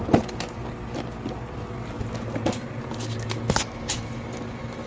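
A few sharp clicks and knocks of plastic toy parts and packaging being handled, the loudest two right at the start, over a steady low hum.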